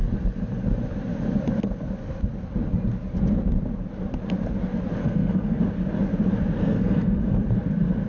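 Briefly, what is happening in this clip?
Wind rushing over the microphone of a bicycle-mounted camera moving at race speed in a pack of riders: a steady low rumble that rises and falls slightly.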